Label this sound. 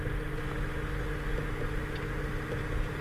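engine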